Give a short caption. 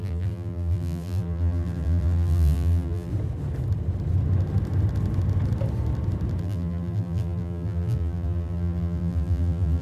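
Car driving on a snow-covered road: a steady low rumble of engine and tyres.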